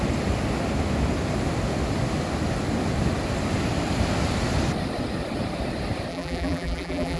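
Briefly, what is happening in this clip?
Ocean surf breaking and washing up a sandy beach, a steady rush with a heavy low rumble, likely with wind on the microphone.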